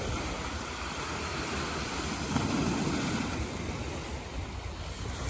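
Small waves breaking and washing against a rock revetment, swelling to a louder wash about halfway through, with wind buffeting the microphone.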